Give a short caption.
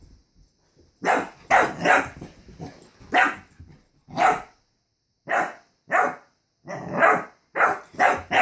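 Puppy barking repeatedly: short, sharp barks in quick runs.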